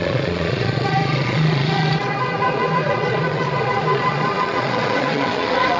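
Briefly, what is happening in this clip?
Car horns from a slow procession of cars, several horns sounding at once in long held blasts, in a street celebration of an election win.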